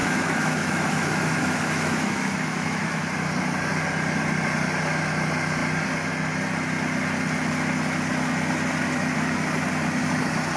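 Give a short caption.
Argo 8x8 amphibious ATV's engine running steadily.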